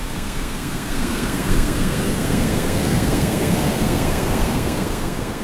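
Ocean surf breaking and washing up on a sandy beach, a steady rushing noise that swells a little under two seconds in.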